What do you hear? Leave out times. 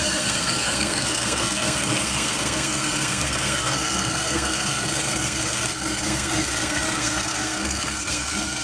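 Shark 260 metal-cutting band saw running.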